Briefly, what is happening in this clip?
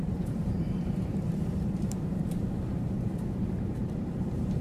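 KiHa 40 diesel railcar's engine idling, a steady low rumble that holds the same pitch throughout.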